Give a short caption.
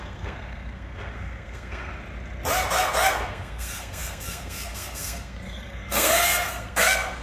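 Heavy-vehicle noise: a steady low rumble with several short, loud bursts of hiss carrying brief squealing tones.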